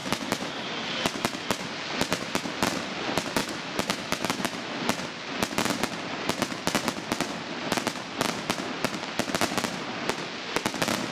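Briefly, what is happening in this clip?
Fireworks display: a fast, unbroken run of bangs and crackling from many shells and rising comets.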